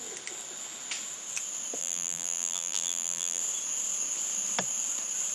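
Steady high-pitched insect chorus, with a few faint clicks scattered through it.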